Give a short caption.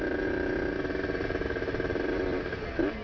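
Kawasaki Ninja RR 150cc two-stroke single, with a ported cylinder, PWK 30 carburettor and ABRT20 aftermarket exhaust, pulling hard. The engine note climbs in pitch and drops sharply at each gear change, several times over.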